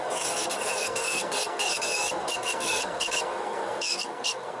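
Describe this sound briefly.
Electric nail drill with a sanding-band bit filing down artificial nails in short passes. A high rasping hiss comes and goes over the drill motor's whine, whose pitch wavers as the bit presses on the nail. Underneath runs the steady fan noise of a nail dust collector.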